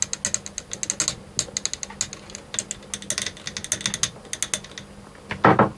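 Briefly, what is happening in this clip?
Quick runs of light metallic taps from a screwdriver on an automotive knock sensor, tapping it to test its output.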